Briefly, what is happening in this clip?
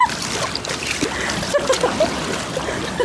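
River water rippling and sloshing around inflatable inner tubes.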